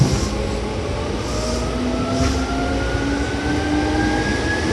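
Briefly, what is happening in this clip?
Seibu 2000 series electric commuter train accelerating, heard on board.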